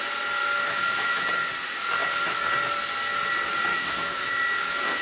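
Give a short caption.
Umeda U-Stick cordless stick vacuum cleaner running steadily with a high motor whine as its powered brush head is pushed over a tiled floor.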